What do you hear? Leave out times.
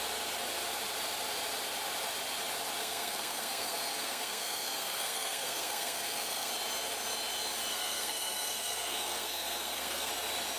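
Table saw motor spinning up with a rising whine.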